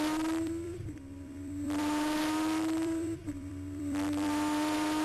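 Honda CBR1100XX Blackbird's inline-four under hard acceleration. The engine note climbs steadily in each gear and drops sharply at quick upshifts, about a quarter second, a second and a half and three and a half seconds in. Loud wind rush on the microphone swells as the speed builds in each gear.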